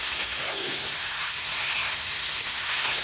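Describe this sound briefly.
Splash-pad water jets spraying with a steady hiss.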